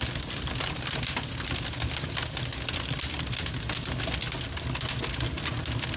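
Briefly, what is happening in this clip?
Lump charcoal burning, with frequent small, irregular crackles and ticks over a faint, steady low hum.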